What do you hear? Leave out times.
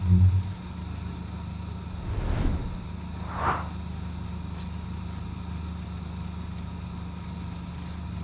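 Bus diesel engine running with a steady low hum, heard from inside the vehicle.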